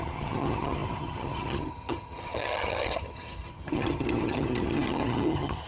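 Scattered handling noise, rustling with a few sharp knocks, over a steady electrical hum.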